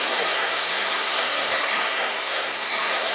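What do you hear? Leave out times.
Small gas engine of a quarter-scale RC pickup truck running hard with a rasping buzz.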